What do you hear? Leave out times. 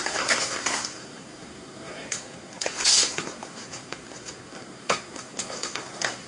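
Toy figure's packaging being handled.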